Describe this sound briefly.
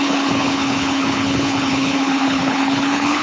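Snowmobile engine running at a steady cruising speed.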